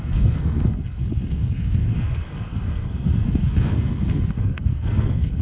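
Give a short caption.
Wind buffeting the microphone as a skier moves over open snow, a steady low rumble with the scrape and swish of skis and poles on the crusty spring snow mixed in.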